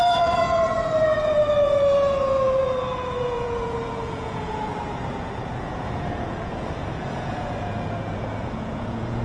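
Fire apparatus siren winding down, its pitch falling steadily over about five seconds as it fades, with a second siren glide rising briefly near the start. Afterwards, steady traffic and truck engine noise, with a low engine rumble swelling near the end.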